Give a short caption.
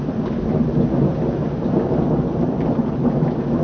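Steady heavy rain during a thunderstorm, a dense hiss with scattered fine drop ticks over a low rumble that swells and fades gently.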